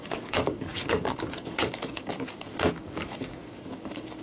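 Panini Mosaic basketball cards being flipped and slid off a stack by hand: a few soft, irregular clicks and snaps of card stock.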